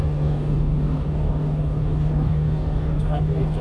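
Steady low engine and road drone inside the cab of a 1-ton refrigerated box truck cruising on the highway, with a constant hum.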